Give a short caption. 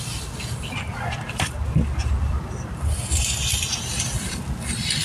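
Thin metal tool scraping as it scores joint lines into fresh mortar.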